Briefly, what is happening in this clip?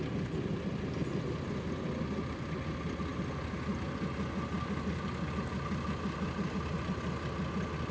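MBxd2 diesel railcar's engine running steadily with a low rumble as the railcar passes close by on narrow-gauge track.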